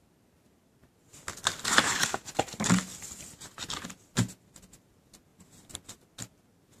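Paper leaflet rustling and crinkling as it is pulled out of a plastic Blu-ray case and handled, starting about one and a half seconds in, followed by a few light taps and ticks as it is laid down.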